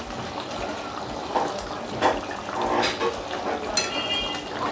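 Spatula stirring through boiling fish-curry gravy in a metal kadai, the liquid bubbling and sloshing, with a few short scrapes and knocks of the spatula against the pan.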